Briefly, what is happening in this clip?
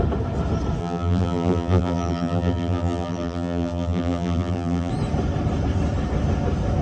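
Kawasaki C151 MRT train running on the line, with continuous wheel-on-rail rolling noise and a motor whine whose pitch glides up and down as the train changes speed.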